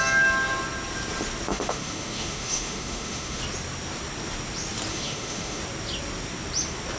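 A quick cluster of sharp snapping clicks about one and a half seconds in as garden greens are picked by hand. Faint short high chirps come now and then over a soft steady hiss.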